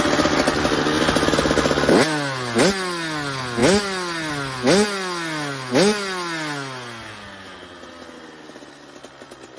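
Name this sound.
motorcycle engine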